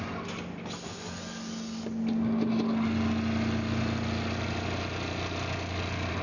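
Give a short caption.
XIDO computerized template sewing machine stitching a jacket panel clamped in a clear plastic template, its needle and motor running with a steady hum.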